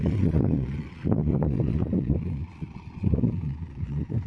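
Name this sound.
tractor engine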